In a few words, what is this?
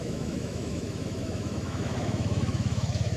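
vehicle engine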